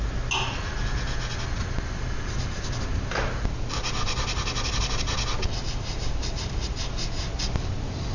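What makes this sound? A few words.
drawing on paper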